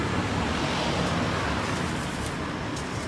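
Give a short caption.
Road traffic: the steady hum of vehicle engines and tyres going by, swelling and fading as vehicles pass.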